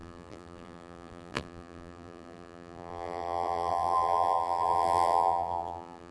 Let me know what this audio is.
I exhaled into coffee cup while feeling very spooky